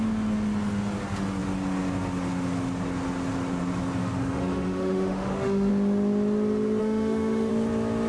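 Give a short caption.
Toyota MR2 race car's engine heard from inside the cabin under load.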